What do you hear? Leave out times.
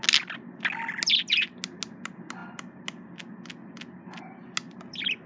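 Male budgerigar chattering at its own reflection in courtship: short chirps and many sharp clicks.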